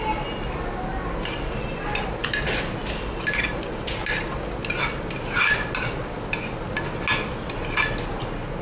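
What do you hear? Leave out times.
Metal spoon clinking and scraping against a ceramic bowl as someone eats soup: many light, irregular clinks.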